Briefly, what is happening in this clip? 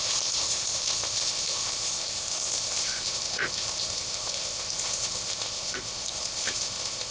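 Sliced red onions frying in hot oil in a kadai.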